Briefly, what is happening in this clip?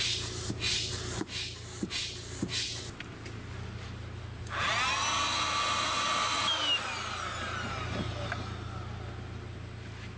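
Small electric air pump inflating an inflatable boat through a hose: the motor runs with a steady whine, is switched off and winds down with falling pitch.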